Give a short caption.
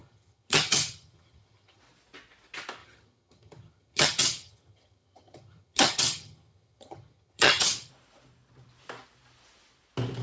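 Pneumatic brad nailer driving 2-inch wire brads into the wood of a box.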